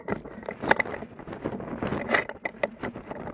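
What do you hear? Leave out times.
Handling noise from a bolt-action rifle being shifted against a wooden barricade: a rapid, irregular run of knocks, clicks and scrapes, with wind on the microphone.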